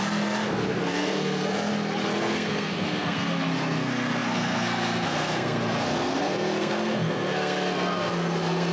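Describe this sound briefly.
Car engine held at high revs through a burnout, its pitch rising and falling again and again as the throttle is worked, over the rushing noise of spinning tyres.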